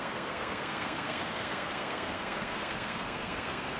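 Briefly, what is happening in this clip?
Steady rushing road and wind noise from a moving car, with no distinct engine note or other events.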